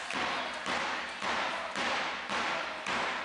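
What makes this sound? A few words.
drum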